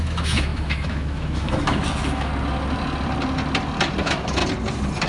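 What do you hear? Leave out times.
Garbage truck's automated side-loader arm cycling recycling carts: the diesel engine runs steadily under hydraulic load.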